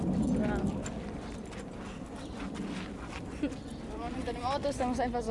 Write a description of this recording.
kids talking about their hideouts